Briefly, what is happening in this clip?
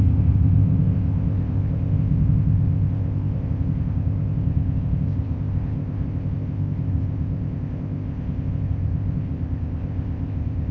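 A heavy engine running steadily with a low drone.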